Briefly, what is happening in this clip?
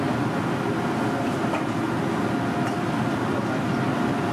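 Steady mechanical background noise, an even fan-like rush.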